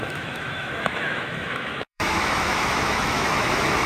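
Water park noise: in the first part, pool water splashing with a couple of sharp knocks; after a momentary dropout about two seconds in, a louder steady rush of water running down open water slides.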